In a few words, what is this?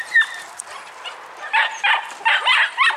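dog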